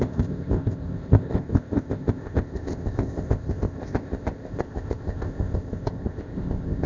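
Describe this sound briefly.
Summer toboggan sled running fast down a stainless-steel trough track: a continuous rumble with dense, rapid rattling as the sled rides the metal channel.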